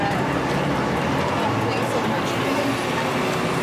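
Busy city street ambience: steady traffic noise with indistinct voices of passers-by talking.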